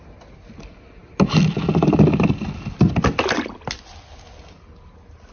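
A toy monster truck clatters along the ramp and splashes into a tub of water filled with pom-poms and plastic balls. There is a noisy splash and clatter lasting about two seconds, starting about a second in, with a few sharp knocks near its end.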